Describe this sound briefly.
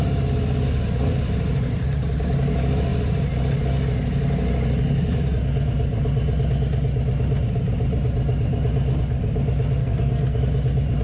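Motorcycle engine running steadily while riding, with wind and road noise picked up by a camera mounted on the bike.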